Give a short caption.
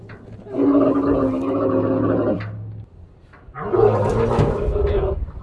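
Dromedary camel vocalizing in protest while being handled.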